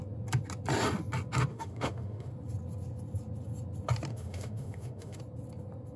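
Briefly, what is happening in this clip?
Small metallic clicks and taps of a hand screwdriver and an M3 screw being picked up and set into a brass threaded insert in a 3D-printed enclosure.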